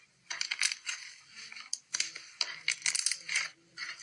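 Fingers poking and squeezing a bubbly, air-filled slime, which gives off clusters of sharp crackling clicks and pops as the trapped air is pressed out.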